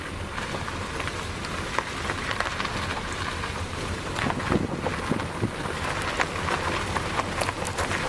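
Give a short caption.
Steady tyre and wind noise of a car driving along a street, heard from the moving car, with a low hum underneath and a few light knocks.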